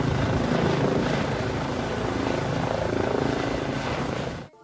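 Helicopter hovering low while coming in to land, heard close by: loud, steady rotor and engine noise with a thin high whine, which cuts off abruptly near the end.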